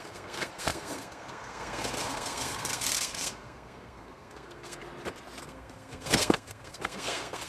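A heavy boxed fridge being set down and shifted on a van's floor: cardboard scraping and sliding, with scattered knocks and the loudest bumps a little after five and a half seconds in.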